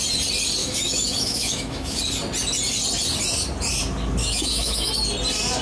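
A colony of lovebirds chattering and chirping continuously in high-pitched calls, with a few brief lulls.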